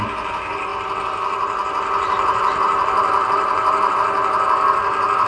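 Electric stainless-steel home oil press running steadily while it presses almonds into oil: a continuous motor hum with several steady tones.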